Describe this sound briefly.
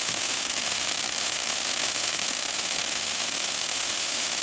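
A 200-gram cone fountain firework spraying sparks with a loud, steady rushing hiss.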